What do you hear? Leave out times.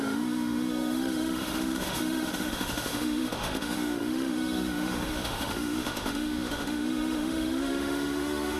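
Husqvarna TE250i two-stroke single-cylinder enduro motorcycle engine being ridden on a trail, its pitch rising and falling constantly with the throttle as it revs up and backs off.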